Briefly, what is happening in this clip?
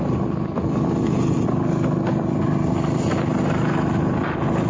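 Motor bangka's engine running steadily at cruising speed, with wind and water rushing past the hull.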